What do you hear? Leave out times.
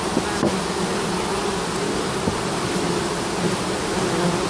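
Honeybees from freshly installed packages buzzing steadily as a mass.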